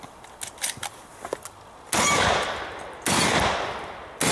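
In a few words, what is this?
shotgun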